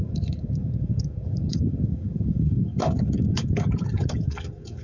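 Gusty wind rumbling on the microphone aboard a small open fishing boat, with scattered sharp clicks and knocks from handling the hand line and catch. The sharpest knock comes a little past halfway.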